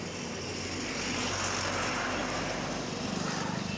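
Street traffic: a motor vehicle passes close by, its engine and tyre noise swelling and then fading, over a steady low engine hum. Near the end another engine pulses close by.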